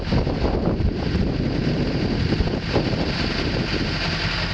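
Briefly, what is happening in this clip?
Travel hoist's engine running steadily as it lifts and carries a sailing yacht in slings.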